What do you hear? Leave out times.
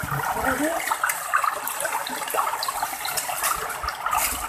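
Shallow stream water trickling faintly, with scattered small clicks and taps from hands working in wet mud and a net of fish.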